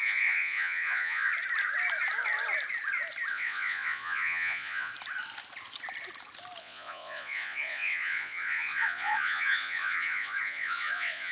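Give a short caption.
Water trickling and dripping, with bird chirps and a steady high-pitched drone behind.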